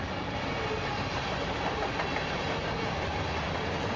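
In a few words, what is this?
freight train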